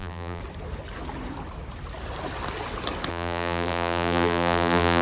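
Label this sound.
waves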